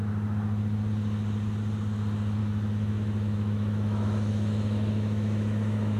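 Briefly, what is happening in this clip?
A JCB Fastrac tractor engine runs under load pulling a trailer.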